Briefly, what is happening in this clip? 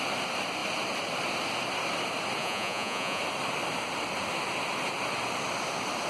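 Waterfalls.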